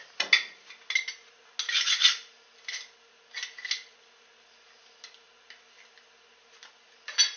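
Metal clinks, knocks and scrapes of a benchtop injection molder's metal mold being slid out of the clamp and handled with gloved hands, in several short clusters, over a faint steady hum.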